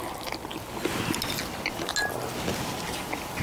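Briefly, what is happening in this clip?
People chewing mouthfuls of stir-fried pork with kimchi and rice, with scattered sharp clicks.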